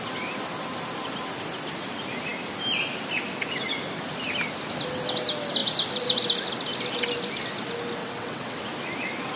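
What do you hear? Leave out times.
Marsh birdsong.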